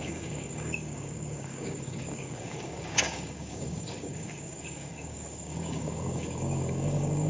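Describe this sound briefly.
Steady high-pitched insect chorus.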